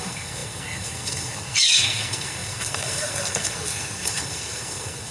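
A single short, high-pitched animal call about one and a half seconds in: a quick run of falling chirps. Otherwise quiet.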